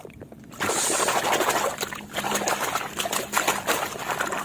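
Muddy water in a plastic tub splashing and sloshing as a hand swishes a small plastic toy vigorously through it. The splashing starts loudly about half a second in, after a moment of quieter dripping and handling.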